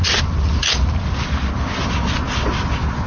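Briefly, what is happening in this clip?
Aerosol cleaner sprayed onto a tiller's chain and sprockets in four short hissing bursts.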